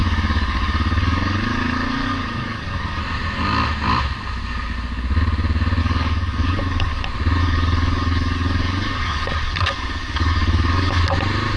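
Kawasaki KLE500 parallel-twin engine running at low to middling revs on an off-road trail, its note rising and falling as the throttle is opened and closed. A few sharp knocks come near the end.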